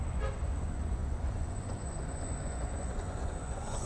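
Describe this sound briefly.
Wind buffeting the microphone in a strong crosswind, with a faint wavering whine from a battery-powered RC airplane's electric motor and propeller.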